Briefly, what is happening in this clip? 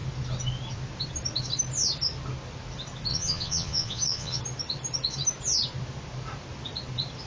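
Small songbirds twittering.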